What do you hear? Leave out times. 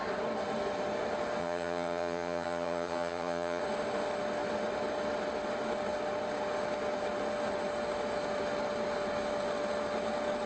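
Model jet turbine in an RC jet running steadily at one speed on the ground, a constant rushing whine with a steady high tone and no spool-up or spool-down.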